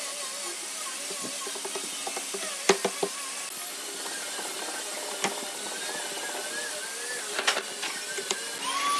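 A few sharp knocks and clicks of wood and a metal F-clamp as a seat board is set on a wooden frame and clamped, the loudest about two and a half seconds in, over a steady hiss.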